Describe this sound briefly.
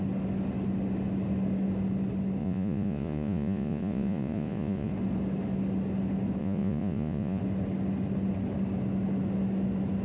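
Propeller-driven floatplane in level flight, heard from inside the cabin: a loud, steady engine and propeller drone with a constant low hum.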